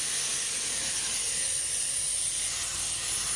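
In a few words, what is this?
compressed air hose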